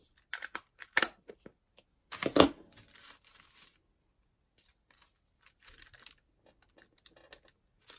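Craft-table handling: a plastic ink pad dabbed and tapped against a clear acrylic stamp block, with a sharp clack about two seconds in. This is followed by soft rustling of thin rice paper being handled and lifted near the end.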